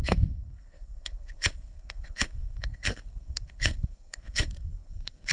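Spine of a Schrade SCHF37 survival knife scraped down its ferro rod in short, sharp strikes, about two a second, throwing sparks to light tinder.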